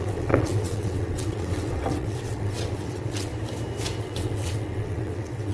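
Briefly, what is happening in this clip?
Hands in plastic gloves kneading and rolling risen whole-wheat bhatura dough in a glass bowl and onto a wooden board: irregular soft rustles and small ticks, over a steady low hum.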